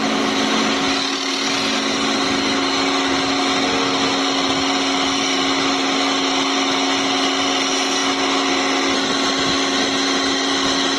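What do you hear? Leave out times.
Electric wood lathe running steadily with a steady motor hum, while a hand-held chisel cuts the spinning wooden spindle with a continuous hiss.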